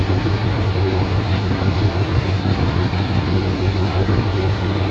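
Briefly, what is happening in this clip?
Diesel locomotive idling at a standstill: a steady low engine drone with a fine rapid throb.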